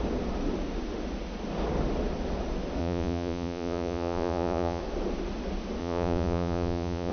Soundscapes > Nature
Recorded in the ruins of an old haunted windmill on the island of Tinos, Greece.
creepy, sinister